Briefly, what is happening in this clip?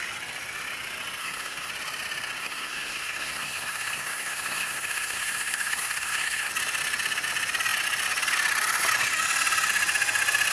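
Battery-powered toy train engines running on wooden track: the steady whir of their small electric motors and gears.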